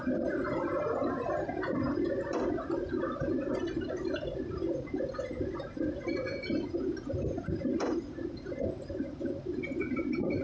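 Heavy rain falling on an excavator's cab roof and windows: a dense, irregular patter of small taps, with two sharp clicks about two and a half and seven and a half seconds in.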